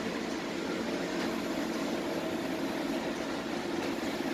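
1999 CMZ TBI-480 CNC lathe running with a steady mechanical hum.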